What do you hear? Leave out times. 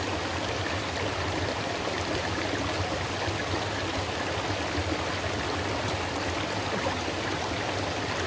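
Steady rush of water pouring over a concrete weir into a pool and running among the rocks of a mountain stream.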